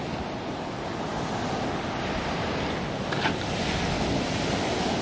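Surf washing onto the beach with wind buffeting the microphone: a steady, fairly loud rush of noise.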